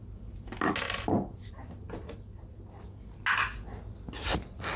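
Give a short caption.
Phillips screwdriver turning a countersunk screw out of a subwoofer's amplifier panel, with scattered clicks and scrapes from the bit working in the screw head.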